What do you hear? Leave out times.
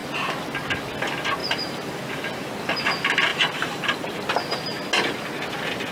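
Loud sharp strikes on wooden roof framing as a board is fastened overhead.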